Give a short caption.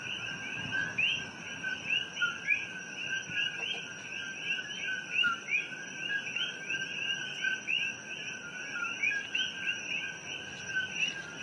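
Dense night chorus of many coqui frogs (Eleutherodactylus coqui), their short rising "co-qui" calls overlapping continuously. A steady high-pitched drone runs above them.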